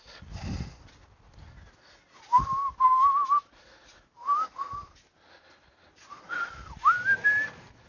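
A man whistling a tune in three short phrases, a wavering note that climbs higher in the last phrase, with a few knocks and shuffles of handling in between.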